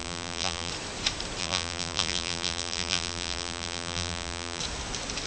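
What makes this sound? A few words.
deer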